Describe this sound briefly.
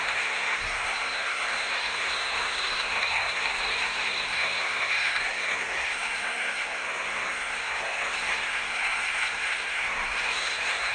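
Corded reciprocating saw fitted with an Irwin blade, sawing through metal tubing clamped in a vise.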